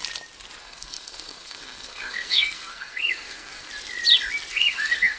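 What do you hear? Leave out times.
Steady hiss.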